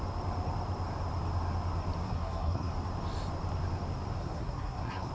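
Steady low rumble of wind on the camera microphone, with a few faint ticks.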